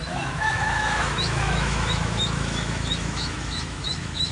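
A rooster crows once, about half a second in.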